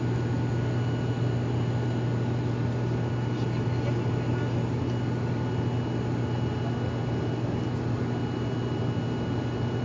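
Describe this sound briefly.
Cabin noise of an ATR 72-500 twin-turboprop airliner in flight: a steady low propeller drone with a few thin, constant high whines over an even hiss of airflow.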